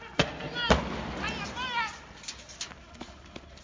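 Shots from riot-police weapons: two loud, sharp bangs about half a second apart near the start, then several fainter ones. Men shout between the shots.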